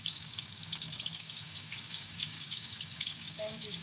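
Pounded garlic and shallots sizzling in hot oil in a wok: a steady frying hiss full of small crackles.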